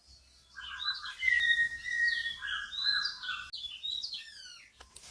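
A songbird chirping and whistling in the background: a run of varied chirps, a long steady whistle and several quick falling notes that stop about four and a half seconds in. A short burst of noise follows near the end.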